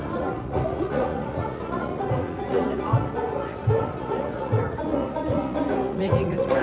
neoscenes: banjo in the background